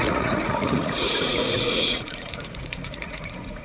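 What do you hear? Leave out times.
Scuba diver breathing through a regulator underwater.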